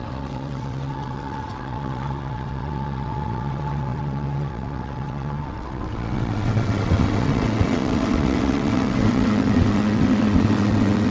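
Tiller-steered outboard motor on a small aluminium boat running at low speed, then throttled up about six seconds in, getting louder and higher in pitch as the boat picks up speed.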